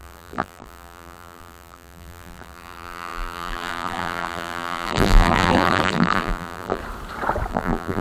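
Ocean wave breaking: the rush of water builds for a couple of seconds, crashes loudly about five seconds in, then washes out in a hiss with many small clicks.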